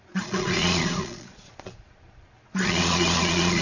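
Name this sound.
sewing machine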